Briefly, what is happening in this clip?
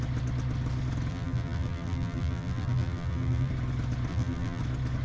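1979 Scorpion Whip TKX 440 snowmobile's Cuyuna 440 two-stroke engine idling steadily, heard up close from the machine itself.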